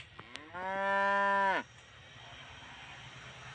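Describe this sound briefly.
Cattle mooing: two long, loud moos.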